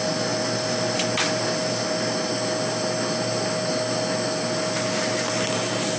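Steady room hum with a faint steady tone, and one short click about a second in.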